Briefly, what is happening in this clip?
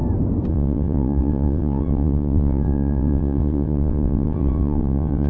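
Gulls calling: many short, thin, whistled cries that rise and fall in pitch, scattered throughout, over a steady low rumble of background noise.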